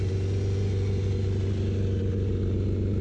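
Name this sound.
motorcycle engine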